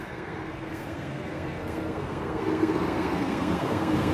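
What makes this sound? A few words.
vehicle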